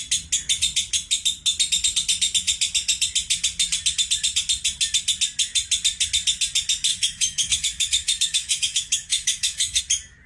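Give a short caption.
A caged masked lovebird chattering in one long, unbroken, rapid string of high notes.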